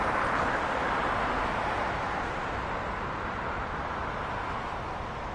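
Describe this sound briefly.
Boeing 777-300ER's GE90 jet engines at takeoff thrust as the airliner climbs away, the noise slowly fading.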